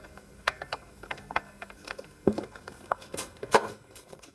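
Torx screwdriver driving holding screws into the plastic body of a Dyson DC05 vacuum cleaner: irregular small clicks and scrapes of metal on screw and plastic, with a few sharper knocks of the plastic casing being handled, the loudest near the end.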